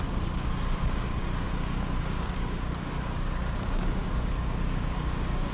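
Wind buffeting the microphone over the running engine and road noise of a motorbike in motion: a loud, steady, rough roar.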